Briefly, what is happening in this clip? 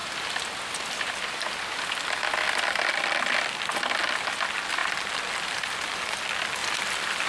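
Rain falling, fading in from near silence and growing steadily louder.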